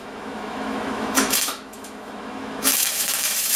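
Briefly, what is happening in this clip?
Wire-feed welder welding an angle-iron bracket onto a steel go-kart frame.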